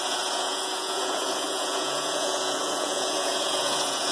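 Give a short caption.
iRobot Roomba robot vacuum cleaning on carpet: a steady whirring hum of its vacuum motor and brushes as it drives along.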